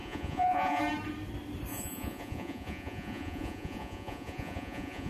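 A train horn sounds one short blast, about half a second long, shortly after the start, over a steady low hum.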